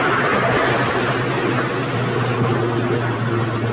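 Road noise of a passing car fading away over the first second, leaving a steady low hum.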